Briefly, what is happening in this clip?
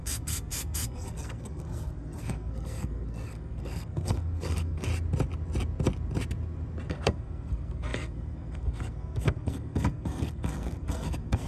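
Small wire brush scrubbing flaking paint and rust off a diecast metal model car body and door panels, with a dry, rasping back-and-forth scratch.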